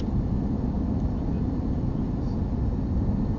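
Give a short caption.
Steady low rumble of airliner cabin noise, the engines and the airflow past the fuselage heard from inside the passenger cabin while the plane is on approach.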